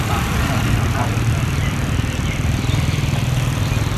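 Steady low hum of an engine idling, with faint talking in the background.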